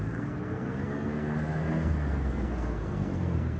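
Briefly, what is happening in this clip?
Rolling noise of an electric unicycle's tyre on a gravel trail.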